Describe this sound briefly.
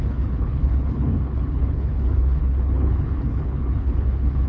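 Mercedes-Benz car cruising on a motorway, heard from inside the cabin: a steady low rumble of road, tyre and engine noise.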